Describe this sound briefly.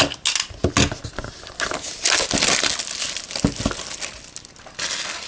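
Clear plastic shrink-wrap crinkling and tearing as it is stripped off a sealed trading-card box.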